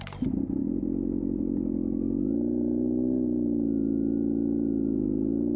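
Inline-four motorcycle engine running under way, its pitch stepping up about two seconds in and dipping briefly near the end. A short sharp noise comes at the very start.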